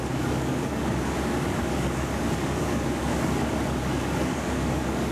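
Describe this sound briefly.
A river cruise boat's engines drone steadily while water rushes along the hull in its wake, with wind buffeting the microphone.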